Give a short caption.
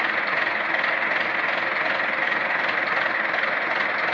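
Ursus C-355 tractor's four-cylinder diesel engine running through a tall vertical exhaust stack on a muffler test.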